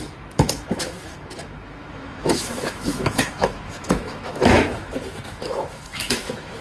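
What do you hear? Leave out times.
Cardboard box being opened by hand: a string of short taps, scrapes and rustles as the carton is slid apart and its flaps pulled open.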